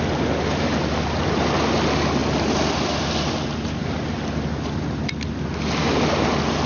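Shallow water washing and lapping on sand at the water's edge, swelling and easing in slow surges. A single sharp click sounds about five seconds in.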